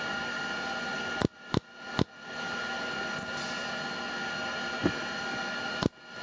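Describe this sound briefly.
Pneumatic brad nailer firing into thin plywood siding strips.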